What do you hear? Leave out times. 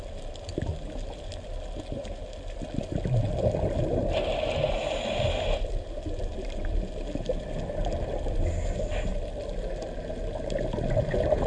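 Underwater sound through a diver's camera housing: a steady low rumble and gurgle of water.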